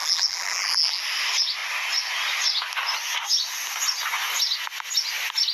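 Birds chirping over and over, short high calls over a steady rushing noise.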